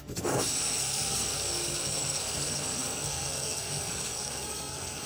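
A fidget spinner is flicked by hand with a brief clatter, then spins flat on a tabletop. Its bearing gives a steady whirring hiss that eases off slowly.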